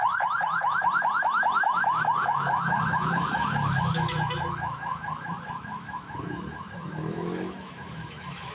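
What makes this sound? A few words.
ambulance siren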